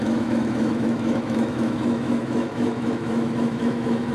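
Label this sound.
motorcycle engine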